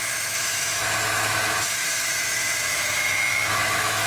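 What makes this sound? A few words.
belt grinder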